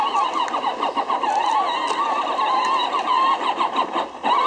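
Peg Perego John Deere Ground Force ride-on toy tractor's 12-volt electric drive motors and gearbox whining as it drives over rough ground, the pitch wavering unevenly, with some clicking and rattling. The whine drops out briefly about four seconds in, then resumes.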